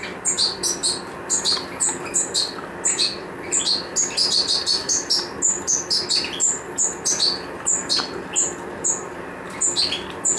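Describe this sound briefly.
European goldfinches singing: a steady stream of quick, high twittering chirps and trills.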